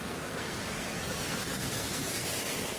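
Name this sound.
ocean waves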